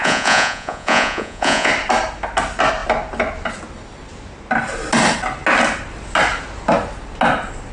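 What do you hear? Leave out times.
A screwdriver backing screws out of a hard plastic machine casing, with clicks, scrapes and knocks as the casing is handled and set down on a table. The clicks and knocks come in clusters, with short pauses between them.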